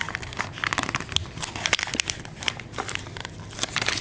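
A plastic sleeve and sticker sheet crinkling and crackling under fingers as stickers are picked off, in quick, irregular crackles.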